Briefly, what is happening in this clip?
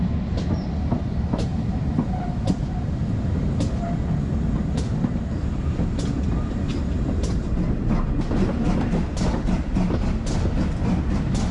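Steam locomotive running along the line, heard from its side: a steady rumble with wheels clicking over the rail joints at a regular rhythm.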